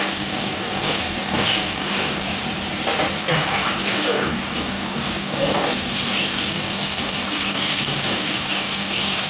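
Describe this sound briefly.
Kitchen tap running into a sink while dishes are washed.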